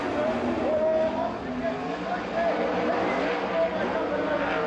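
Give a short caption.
A pack of winged sprint cars racing on a dirt oval, their V8 engines running hard together with pitches that rise and fall as the drivers get on and off the throttle.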